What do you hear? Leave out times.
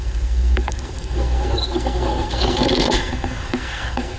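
Handling noise from a handheld camera being moved about.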